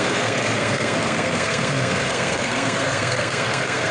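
Steady engine and street traffic noise, with a low hum like a vehicle idling.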